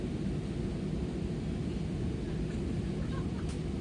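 Steady low rumble of an airliner's engines and air systems heard from inside the passenger cabin.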